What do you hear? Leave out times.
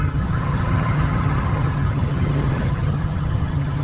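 Busy street traffic running steadily.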